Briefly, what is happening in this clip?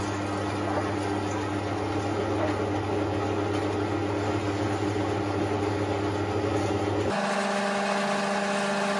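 Kaka 7-inch metal-cutting bandsaw running and cutting through metal: a steady motor hum and blade drone, with a few sharp clicks just after it starts.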